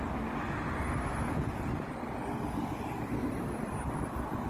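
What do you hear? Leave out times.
Road traffic: cars passing on a multi-lane road, a steady rushing of engines and tyres.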